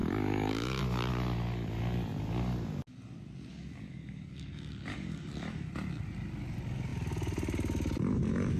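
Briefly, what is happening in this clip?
Dirt bike engines.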